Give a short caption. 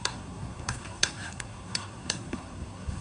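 Metal spoon clinking against a small ceramic bowl as food is scooped from it: a string of sharp, irregular clinks.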